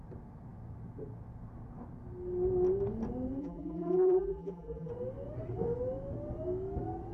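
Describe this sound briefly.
Kintetsu 3200 series electric train pulling away from a stop.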